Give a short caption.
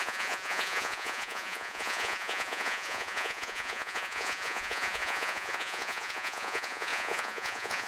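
Audience applauding: dense clapping that starts suddenly and keeps going at a steady level.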